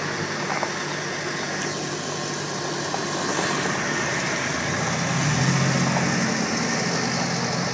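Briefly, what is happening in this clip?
Roadside traffic noise: a steady wash of passing vehicles with scattered light clicks and crackles.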